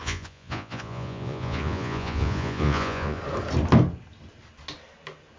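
Small wooden cabinet being handled and shifted. There are a few knocks at first, then a long scraping drag of about three seconds that grows louder and stops sharply.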